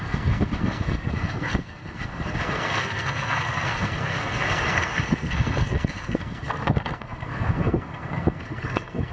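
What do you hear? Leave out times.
A small outboard-powered boat at sea, heard as a steady low rumble with wind buffeting the microphone. Scallop shells clatter in quick, uneven clicks as they are handled and poured into plastic crates.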